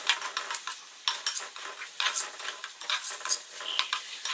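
Metal spoon scraping and knocking against a metal karahi in irregular clicks while masala with potatoes and boiled eggs is stirred and fried, with a faint sizzle underneath.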